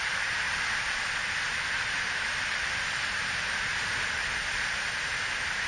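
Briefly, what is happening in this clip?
Pacific surf breaking on a sandy beach, heard as a loud, even hiss that holds steady with no single wave standing out.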